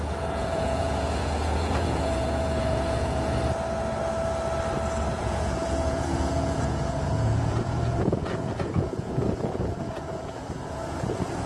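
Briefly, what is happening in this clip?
CAT tracked excavator's diesel engine running under load as it works its boom and bucket, with a steady high whine that comes and goes as the arm moves. A few sharp knocks sound over it.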